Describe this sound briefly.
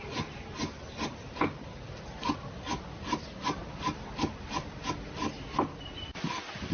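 Cleaver slicing lemongrass stalks on a round wooden chopping block.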